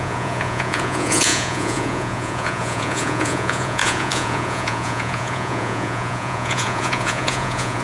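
Small plastic clicks and handling noises as a static mixing nozzle is fitted onto a two-part panel bonding adhesive cartridge in an applicator gun, the sharpest click about one and a half seconds in and a few more near the middle and end. A faint steady hum runs underneath.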